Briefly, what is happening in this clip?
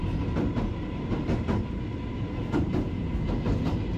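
Southend Pier Railway train running along the pier, heard from inside the carriage: a steady rumble from the wheels on the track, broken by frequent sharp clicks, with a steady whine underneath.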